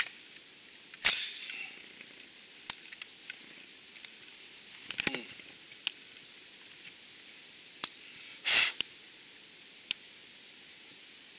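Short hissing puffs of breath blown at a rifle's mud-caked iron sights to clear the debris, several of them a few seconds apart, the loudest about a second in and near nine seconds. Faint clicks and taps of the rifle being handled come between the puffs.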